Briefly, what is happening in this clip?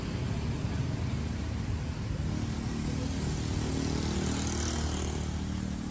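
Steady street traffic noise.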